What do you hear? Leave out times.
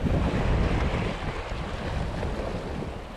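Small sea waves washing and breaking against a rocky shore, with wind buffeting the microphone.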